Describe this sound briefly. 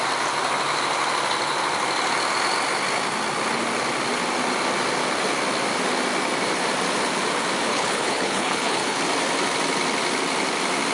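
Diesel engine of a 2003 Autocar Xpeditor truck idling steadily, heard up close with the cab tilted open.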